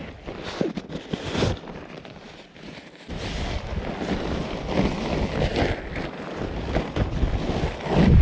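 Rustling and flapping of a packraft's coated-fabric hull as it is pulled from its bag and unfolded, with wind buffeting the microphone and two low thumps near the end.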